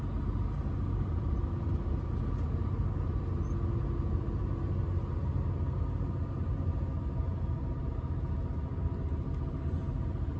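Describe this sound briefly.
Semi truck's diesel engine and tyres at steady highway speed, heard from inside the cab: a constant low rumble with a faint steady whine over it.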